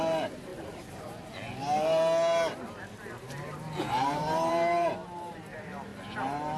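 Cattle mooing, four long moos about two seconds apart.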